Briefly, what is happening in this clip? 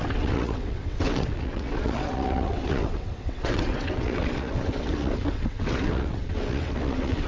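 Wind rushing over a GoPro's microphone and low rumble from a mountain bike rolling along a dirt trail. The noise is steady.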